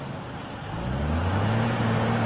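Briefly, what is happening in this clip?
Deutz-Fahr tractor diesel engines running hard at high revs, with a high whine, as a stuck tractor is pulled out of deep mud.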